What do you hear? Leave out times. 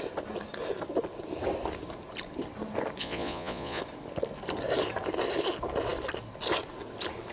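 Close-miked eating sounds: a person biting into and chewing pieces of red-sauced food, with a steady run of irregular short clicks and smacks.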